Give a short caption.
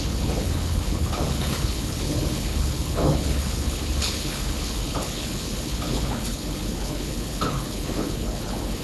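Liver and onions frying in a skillet with a steady sizzle, stirred with a spatula that scrapes and taps the pan.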